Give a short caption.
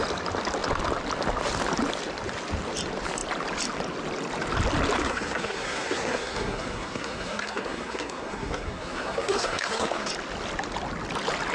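Small sea waves washing and lapping against a rocky shore, a steady wash of water, with a few sharp clicks and knocks scattered through it.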